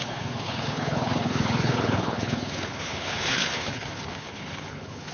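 A low engine rumble that swells over the first two seconds and then fades, as of a motor vehicle passing, with a short hiss about three and a half seconds in.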